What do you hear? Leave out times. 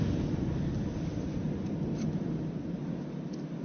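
Wind rumbling on the microphone over ocean surf, with a few faint clicks.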